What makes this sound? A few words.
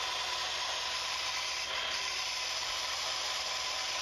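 power tool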